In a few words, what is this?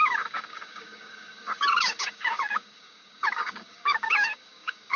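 squeaking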